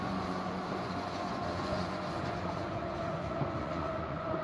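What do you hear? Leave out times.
Hamburg U-Bahn DT3-E train 875 running on the track, its traction drive whining in several tones at once over rail noise.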